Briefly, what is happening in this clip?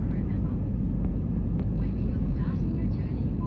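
Airbus A320 jet engines and the aircraft rolling on the ground, heard from inside the passenger cabin: a loud, steady low rumble that holds the same level throughout.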